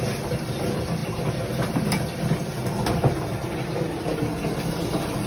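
Toilet cistern refilling, a steady rush of water in a small room, with a few light clicks about one and a half and two and a half seconds in as toilet paper is handled at the holder.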